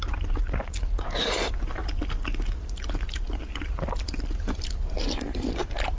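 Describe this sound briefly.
Close-miked eating of a bowl of cold noodles with chopsticks.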